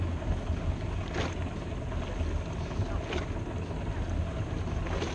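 Cobalt boat's engine idling with a steady low rumble, while water laps against the hull about every two seconds.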